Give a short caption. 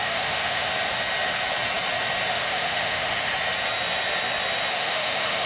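Handheld hair dryer running steadily.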